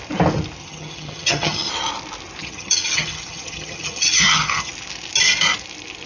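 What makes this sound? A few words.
spatula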